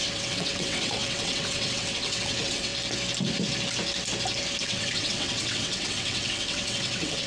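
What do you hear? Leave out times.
Battery-powered Weasel Ball toys churning in water.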